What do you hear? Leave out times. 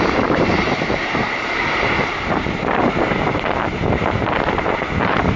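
Boeing 787 airliner's GEnx turbofans passing low overhead on landing approach.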